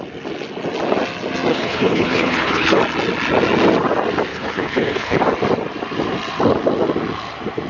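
Twin-engine piston propeller plane flying overhead and away, its engines and propellers droning loudly with a steady engine tone, fading slightly near the end as it moves off.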